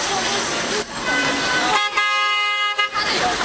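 A vehicle horn sounds one steady honk lasting about a second, past the middle, over busy street noise.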